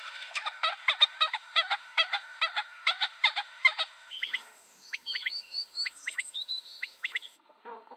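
Geese honking in a quick series of calls, about three a second. They are followed by thin, sliding whistled bird calls, and then by four louder, lower honks near the end.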